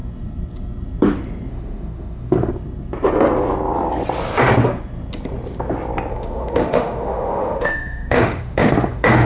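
Ball-peen hammer tapping a sealant-coated vent cap into the aluminium case of a Borg-Warner T5 transmission: after some clatter of handling, a run of sharp metallic taps, about two a second, near the end.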